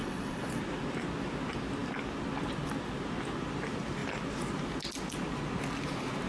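A person chewing a cream-filled croissant, with soft mouth clicks throughout and a bite into the flaky pastry a little after five seconds that gives a quick cluster of crisp crackles, the loudest sound.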